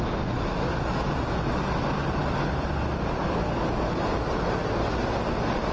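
Loud, steady rushing noise of riding a mountain bike: wind buffeting the body-worn camera's microphone, with road noise beneath it.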